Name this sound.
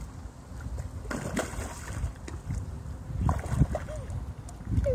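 humming, splash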